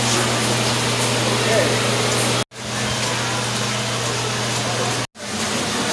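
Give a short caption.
Steady background noise with a low hum, like a fan or air conditioning, and faint voices in the distance.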